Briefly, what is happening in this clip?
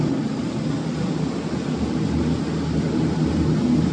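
High-speed BOPP tape slitting machine running at production speed: a steady mechanical hum and whirr from its rollers and rewind shafts as film is slit and wound onto rolls of tape.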